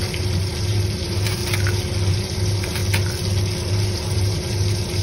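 A few faint snips of kitchen scissors cutting a red chili pepper into rings, over a steady low hum that pulses about two and a half times a second.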